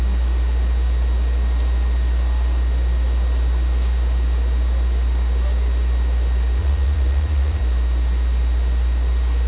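A loud, perfectly steady low hum with hiss over it, typical of recording-equipment noise; any conversation is at most faint beneath it.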